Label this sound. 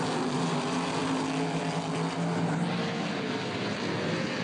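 race cars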